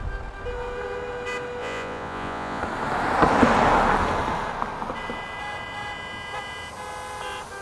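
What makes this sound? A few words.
street traffic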